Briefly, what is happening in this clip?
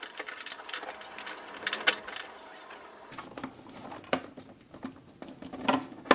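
Hands fitting a flat ribbon cable into 3D-printed plastic cable clips on a plastic enclosure wall: rustling with scattered clicks and taps.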